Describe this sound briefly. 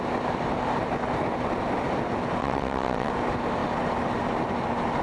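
Motorcycle at freeway speed: steady wind and road roar over the engine's drone, which slowly drops in pitch as the bike eases off.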